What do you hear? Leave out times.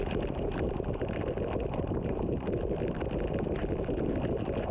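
Steady low rumble of a car driving on a rain-soaked road, with rain pattering on the car's body and windshield, heard from inside the car.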